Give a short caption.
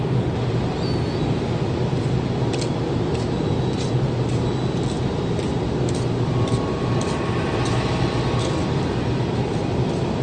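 Steady low machinery hum from the industrial plant across the water.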